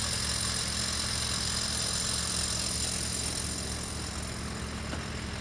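Engine of a compact construction machine idling steadily, with a steady high whine over the low hum.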